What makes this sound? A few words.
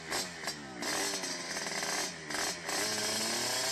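scooter engine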